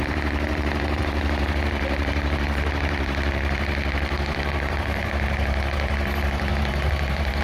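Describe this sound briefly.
Several heavy Scammell 6x6 trucks running together as they pull in a convoy, a steady low engine drone.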